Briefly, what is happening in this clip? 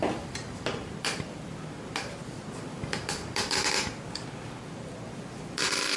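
Caulking gun pushing silicone out of its cartridge nozzle onto a wooden board, worked in repeated squeezes.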